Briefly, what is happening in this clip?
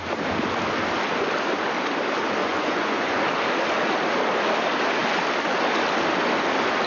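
Steady rush of white water in river rapids, heard from a canoe running through them.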